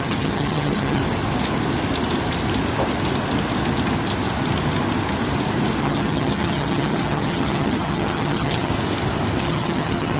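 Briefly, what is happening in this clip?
Steady rain falling on a wet concrete rooftop: an even hiss with scattered sharper drop ticks.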